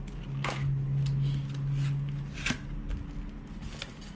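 Clear plastic clamshell fruit box being opened and handled: two sharp plastic cracks about two seconds apart, with lighter crinkling and clicking around them. A steady low hum runs underneath and stops about halfway.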